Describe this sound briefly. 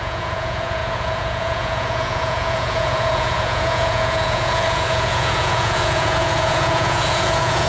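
Locomotive air horn on a GE ET44C4 sounding three blasts at a grade crossing.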